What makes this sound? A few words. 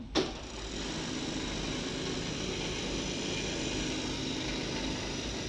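sewing machine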